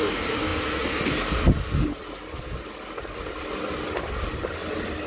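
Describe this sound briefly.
Hand-held hair dryer running steadily while hair is blow-dried.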